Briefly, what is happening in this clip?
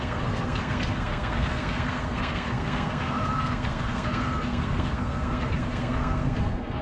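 Heavy farm machinery running steadily with a constant hum.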